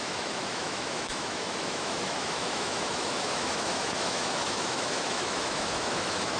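Wind gusting steadily, a rushing noise that swells a little midway, with one sharp click about a second in.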